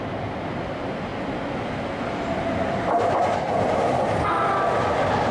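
JR East E231 series 500 Yamanote Line electric train running in past the platform, its rumble on the rails getting louder about two and a half seconds in as it draws level. A steady whine and a few clicks of wheels over the rail joints come in at that point.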